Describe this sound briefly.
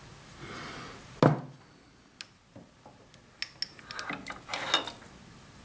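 Small metal lathe running while a twist drill in the tailstock chuck bores into a spinning wooden dowel, a steady machine sound with a constant whine.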